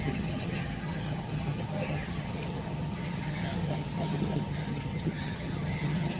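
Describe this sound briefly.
Background voices of people talking at a distance, too faint to make out. Under them runs a steady low mechanical hum with a thin, high, steady tone.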